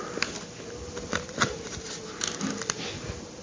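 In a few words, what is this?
vinyl sheet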